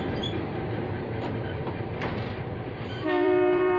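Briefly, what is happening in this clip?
Passenger train running past close by, its wheels rumbling on the rails.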